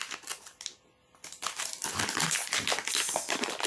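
Blind-box packaging being opened by hand, crinkling and crackling: a short burst, a brief pause about a second in, then steady crinkling.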